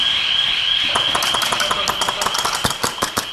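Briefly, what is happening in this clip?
Airsoft guns firing.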